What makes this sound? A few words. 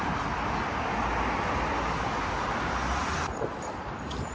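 traffic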